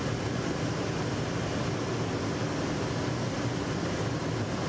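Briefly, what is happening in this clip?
Steady in-flight noise of a jet aircraft heard from inside: an even rush of airflow and engine drone.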